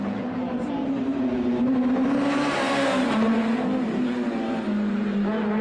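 Rally car engine held at high revs, its pitch wavering with throttle, loudest as the car passes close about halfway through, with a rush of tyre and road noise.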